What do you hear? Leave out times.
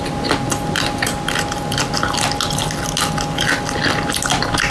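Close-miked biting and chewing of an ice cream bar with a crisp pink shell coating.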